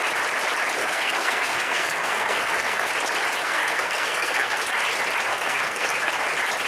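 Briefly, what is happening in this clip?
Audience applauding: a dense, steady wash of clapping from many hands.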